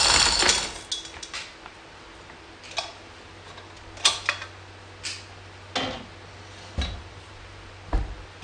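A metal lifting chain rattling in a burst during the first second, then clinking and knocking against the aluminium snowmobile rack about a dozen times, with a steady low hum underneath.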